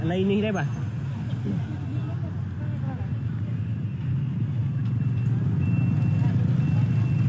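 Road traffic: the low engine and tyre rumble of passing vehicles, growing louder about halfway through as a car comes near. A faint, high beep repeats at intervals.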